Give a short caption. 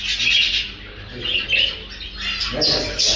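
A flock of small caged finches chirping, many quick high calls overlapping.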